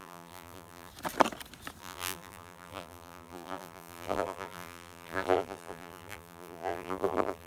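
Labrador retriever puppies, 39 days old, eating side by side from plastic bowls in a cardboard box: irregular bursts of clicking, clattering and rustling as they eat and jostle against the bowls and cardboard.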